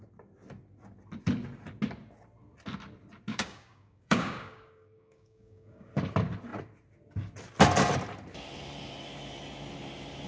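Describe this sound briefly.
Irregular knocks, clicks and a few loud thunks as the plastic trim and rubber weatherstrip around a car's tailgate opening are pulled, pressed and refitted by hand.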